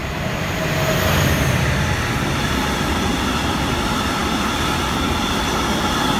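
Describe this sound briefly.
Freight train passing through a station.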